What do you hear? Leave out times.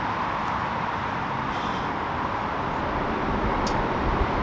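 Steady hiss of distant road traffic.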